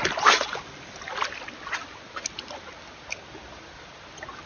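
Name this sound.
water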